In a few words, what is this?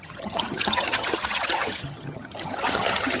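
fish splashing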